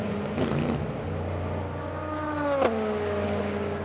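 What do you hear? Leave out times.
Several endurance-racing prototypes passing one after another, their engines' notes falling in pitch as each goes by and downshifts.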